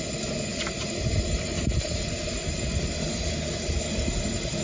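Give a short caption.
Vegetables sizzling in a frying pan over a canister gas camp stove, a steady hiss, as they are stirred with chopsticks.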